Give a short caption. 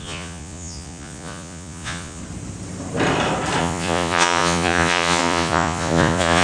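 Metal rigging hardware clanking and rattling against an overhead steel beam: a few faint clicks.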